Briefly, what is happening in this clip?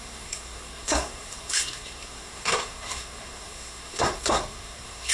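Eggs being cracked one after another into a glass dish: short sharp cracks and clicks of shell, many in quick pairs.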